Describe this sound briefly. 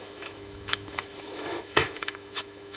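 Metal parts of a cordless impact wrench's hammer and gear assembly being handled and fitted into the housing.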